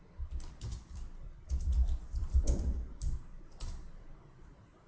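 Computer keyboard typing: irregular key clicks with dull low knocks under them, thinning out near the end.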